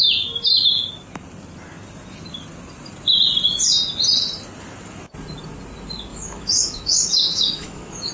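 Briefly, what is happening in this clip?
Small birds chirping outdoors: many short, high chirps in scattered clusters, some louder and nearer than others.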